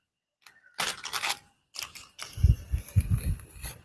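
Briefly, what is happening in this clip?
A small plastic seasoning packet crinkling and rustling as it is handled, in several irregular bursts.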